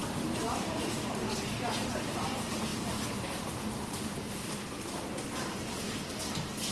London Borough of Southwark, Greater London, UK - Construction Work at Blackfriars Bridge
1 February